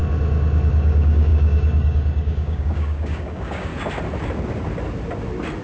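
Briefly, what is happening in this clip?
Diesel freight train passing.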